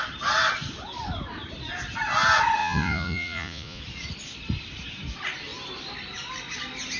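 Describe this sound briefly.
Birds calling in an aviary.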